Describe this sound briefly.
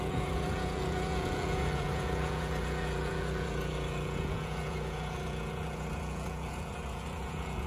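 Walk-behind rotary tiller's small single-cylinder air-cooled engine running steadily under load as its tines churn through dry soil.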